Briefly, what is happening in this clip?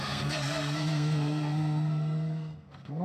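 Historic rally car engine revving hard on a special stage, the pitch climbing and dropping sharply with each gear change.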